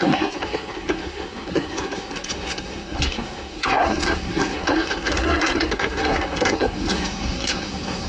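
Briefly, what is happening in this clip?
Screwdriver working screws out of the sheet-metal burner housing of a Cointra butane water heater while its pilot assembly is dismantled. Scattered small clicks, taps and scrapes of metal on metal.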